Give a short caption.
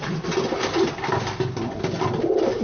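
Domestic racing pigeons cooing, a continuous low warbling murmur, with a few short sharp clicks in between.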